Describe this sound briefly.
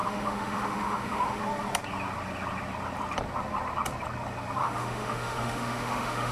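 Steady low mechanical hum and rumble, like a running vehicle's noise.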